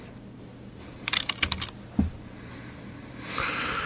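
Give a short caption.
Computer keyboard keys tapped in scattered short bursts of a few keystrokes, with pauses between.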